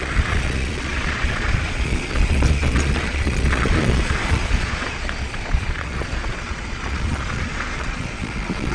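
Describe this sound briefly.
Wind rushing over the microphone of a mountain bike ridden fast down a rocky dirt trail, with the tyres rolling on dirt and the bike knocking and clattering over bumps.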